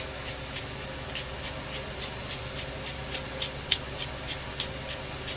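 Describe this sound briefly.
Manual black pepper grinder being twisted.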